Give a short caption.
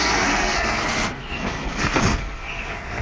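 A large cardboard shipping box being lifted off a packaged treadmill.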